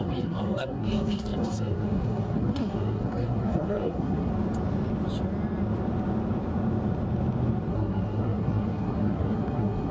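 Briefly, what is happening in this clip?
Steady road and tyre noise inside the cabin of a 2011 VW Tiguan SEL 4Motion cruising at highway speed, a low even drone, with a few faint light ticks.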